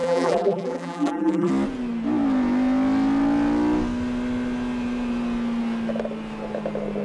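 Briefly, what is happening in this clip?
Tuned twin-turbo BMW 335i (N54 inline-six) revving hard.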